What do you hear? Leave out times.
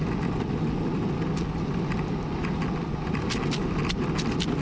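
Magneto longboard's wheels rolling fast over asphalt on a downhill run: a steady low rumble.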